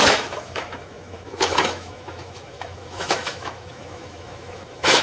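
Brown paper bag rustling in four short bursts, a second or two apart, as the cat inside it walks across a smooth floor.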